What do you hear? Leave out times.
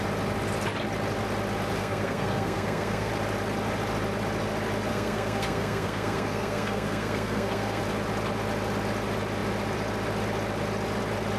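Engine of a 1955 Bucyrus-Erie 15-B cable shovel running steadily under load as the shovel digs and lifts a full dipper of dirt, with a few short knocks from the machinery.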